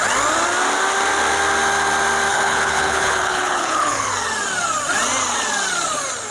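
Electric hand drill boring a hole through a metal amplifier front panel. The motor whine climbs to speed and holds steady, sinks in pitch, picks up briefly, sinks again and cuts off abruptly near the end.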